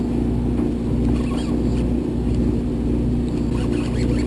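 Party boat's engine running with a steady low drone.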